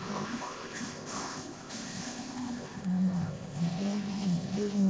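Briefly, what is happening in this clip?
A rally car engine climbing in pitch under hard acceleration.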